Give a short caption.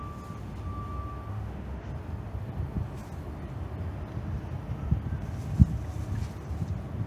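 Motor oil pouring from a plastic quart bottle into a car engine's oil filler neck, over a steady low rumble.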